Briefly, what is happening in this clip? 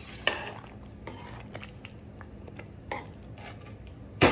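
A metal spoon stirring thick tomato sauce in a stainless steel pot, scraping and clinking against the pot, over a steady sizzling hiss of the sauce cooking on the stove.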